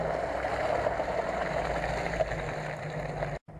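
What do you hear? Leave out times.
Off-road 4x4 engines revving and labouring through mud, in several short clips joined by abrupt cuts.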